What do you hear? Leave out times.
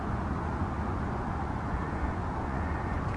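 Steady low rumble and hiss of outdoor background noise.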